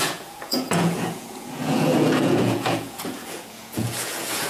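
Things being handled on a table: sharp knocks as a metal antenna tuner box is set down, and a stretch of rustling from plastic parts bags and a nylon carry bag about two seconds in, with another knock near the end.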